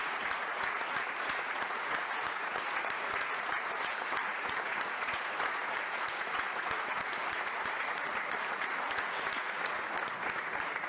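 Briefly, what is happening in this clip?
Audience applauding.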